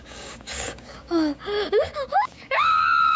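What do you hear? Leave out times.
A person screaming.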